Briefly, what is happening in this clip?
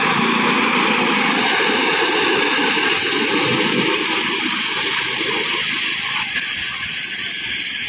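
Bangladesh Railway motor trolley's small engine running loud as it passes on the track.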